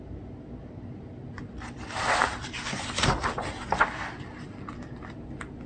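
A picture book's page being turned by hand: a paper rustle with a few light taps in the middle.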